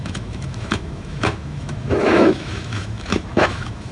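Fluffy slime being squished and pulled by hand in a plastic bowl: a few faint sticky clicks and pops, with a short squishing noise about two seconds in.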